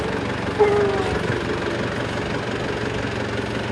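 Four-wheel-drive vehicle's engine idling with a steady low hum, and a short higher-pitched sound about a second in.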